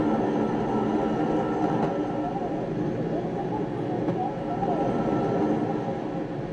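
Horror film soundtrack playing: a steady, rumbling drone with faint wavering tones over it.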